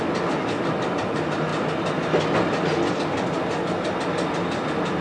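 SAR 250 class 'Bluebird' diesel railcar running steadily at speed, heard from inside the leading car: a continuous rumble of engine and wheels on the rails, with one brief knock about two seconds in.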